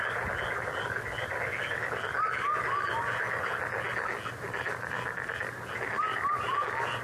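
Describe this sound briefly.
Countryside nature ambience: a dense steady chorus of frogs or insects.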